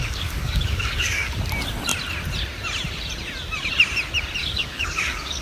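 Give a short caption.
Birds chirping and twittering continually in many short, high notes, over a low background rumble.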